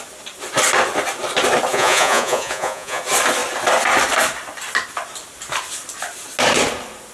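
Cardboard product box being opened and handled: rustling, scraping and a run of light clicks, with one sharp knock about two-thirds of the way through.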